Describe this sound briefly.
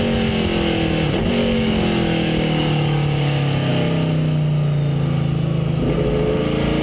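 Dekon Chevrolet Monza race car's engine, heard from inside the cockpit at race pace.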